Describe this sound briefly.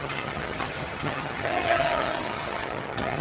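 Ice hockey play in an indoor rink: skates scraping the ice and a few sharp knocks over the steady noise of the hall.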